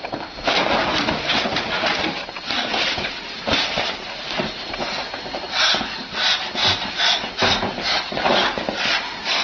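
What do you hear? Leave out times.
Cockatoo hissing in a threat display.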